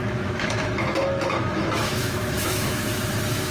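A few knocks of a wooden spatula on the bowl and pan as diced tomatoes are scraped into a frying pan of hot oil, then a hiss of sizzling that builds from about one and a half seconds in.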